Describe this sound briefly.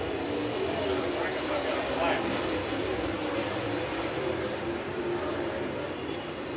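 Dirt late model race cars' V8 engines running around the track at a distance, their pitch wavering as they circle, over a bed of crowd noise.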